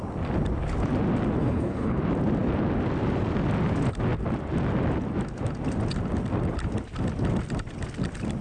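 Wind buffeting the camera microphone as a mountain bike rides down a dirt trail, with tyre rumble over the ground. Sharp knocks and rattles from bumps and roots come more often in the second half.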